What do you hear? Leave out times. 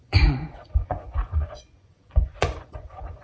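Silicone spatula stirring runny rice-and-coconut-milk batter in a glass bowl: irregular soft knocks and scrapes against the glass.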